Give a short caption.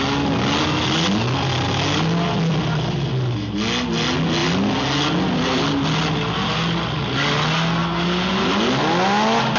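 Several demolition derby cars' engines revving hard, their pitch rising and falling again and again as the cars reverse and charge. Now and then a sharp crash sounds as cars ram each other.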